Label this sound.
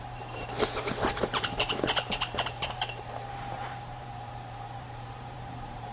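paper towel rubbing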